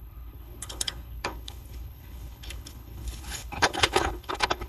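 Light metallic clicks and rattles of a hand tool loosening the 8 mm nuts that hold a battery charger's aluminium diode panel. A few clicks come about a second in, then a denser run of clicks in the second half.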